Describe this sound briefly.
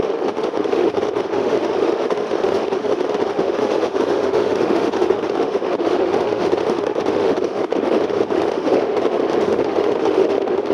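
Steady engine and tyre noise from a car being driven, a continuous rush with no pitched tones.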